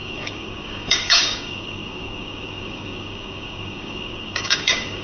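Sharp metal clicks and clinks from a thin tin gift box being handled and opened: two short clusters, the first about one and a half seconds in and the second about three and a half seconds later.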